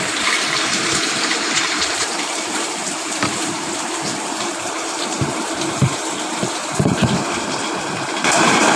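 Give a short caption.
Steady rain with a running forest stream, an even hiss of water with a few sharp drips or knocks.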